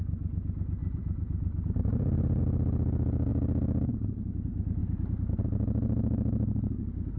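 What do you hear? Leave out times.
Triumph Scrambler 1200 XC's 1200 cc parallel-twin engine running at low speed in slow traffic.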